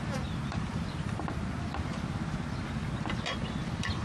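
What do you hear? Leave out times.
Cleaver blade knocking and tapping on a round wooden cutting board while minced garlic is scraped together, several sharp irregular knocks over a low steady hum.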